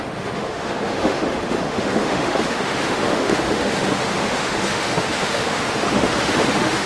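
Wind buffeting the microphone over water splashing and rushing along the hull of a small jon boat as it moves off, growing gradually louder.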